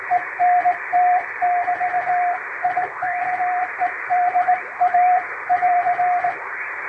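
Morse code (CW) tone, pitched at about 700 Hz, hand-keyed in dots and dashes over shortwave-style static and fading hiss, with a few faint rising whistles in the noise. These are the closing signs of a telegram, ending with the end-of-message sign AR (·—·—·). The keying stops about six and a half seconds in, and the static then fades away.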